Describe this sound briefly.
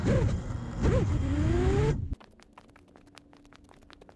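FPV quadcopter's motors, the drone lying crashed in the grass.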